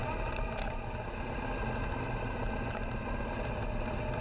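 Suzuki V-Strom 650XT's V-twin engine running steadily while the bike rides a dirt track, under rushing road and wind noise. A couple of brief ticks come about a second in.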